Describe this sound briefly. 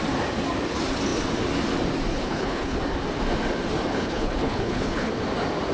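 Yurakucho Line subway train running in an underground station: a steady, loud rumble of wheels on rail with some clickety-clack.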